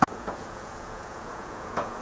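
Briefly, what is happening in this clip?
A series of sharp knocks.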